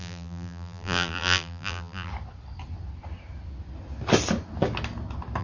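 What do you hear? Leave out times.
Scattered light clicks, taps and rustles of the Run-Chicken automatic chicken door's parts being handled on a wooden table.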